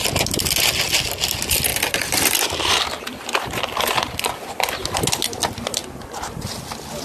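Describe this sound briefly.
Close-up crinkling and crackling of a plastic bag of dry cat food as kibble is poured onto a concrete curb, in two spells of sharp rustling.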